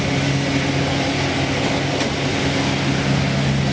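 Steady low machinery hum with an even hiss over it, and one faint tick about two seconds in.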